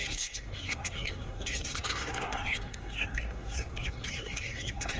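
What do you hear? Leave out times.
Budgerigars chattering: a fast, continuous run of short chirps and squawks.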